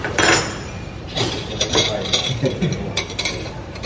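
Tableware being handled at a meal table: a series of short clicks and knocks of spoons, ladles and dishes, the loudest about half a second in.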